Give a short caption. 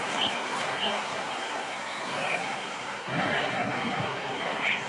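Steady rush of a river running through the valley.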